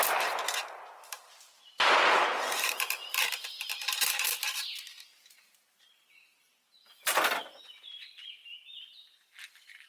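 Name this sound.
rifle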